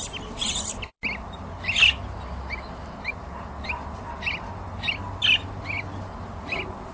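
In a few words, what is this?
budgerigar chick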